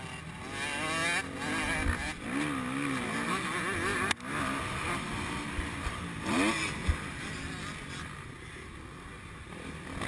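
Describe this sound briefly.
Motocross dirt bike engine, heard close up from onboard the bike, revving up and falling back again and again as it races along a dirt track.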